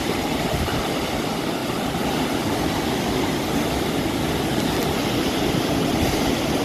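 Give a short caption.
Sea surf breaking and washing over rocks along the shore: a steady, loud rush of waves.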